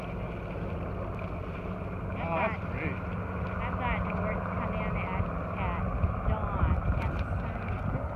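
Navy helicopter flying past overhead, a steady low rumble, with wind on the microphone and people talking.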